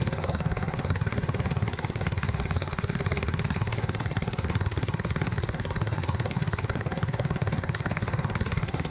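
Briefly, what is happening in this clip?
A small boat's motor running steadily at a constant speed as the long, narrow wooden boat moves along the river.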